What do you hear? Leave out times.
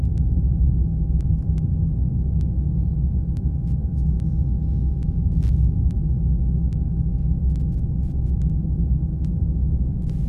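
Steady low rumble of a helicopter in flight, with a faint steady whine above it and a few faint clicks.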